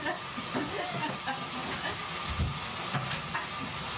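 Water running steadily in a bathtub for a dog's bath, a constant hiss, with a couple of low bumps about two and a half seconds in.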